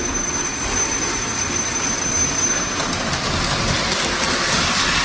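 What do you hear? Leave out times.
Lionel O-gauge toy trains running on three-rail track, among them a pre-war 225E steam locomotive pulling pre-war passenger cars.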